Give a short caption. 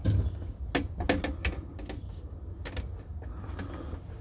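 Storm door's screen panel and frame being handled and fitted.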